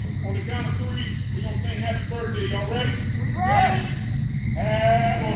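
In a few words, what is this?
frogs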